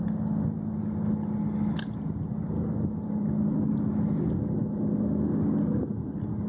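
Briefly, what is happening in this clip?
A distant engine running steadily with a low hum over outdoor background noise.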